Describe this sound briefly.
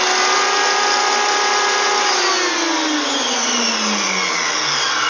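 Corded Milwaukee 15-amp circular saw running free with no load.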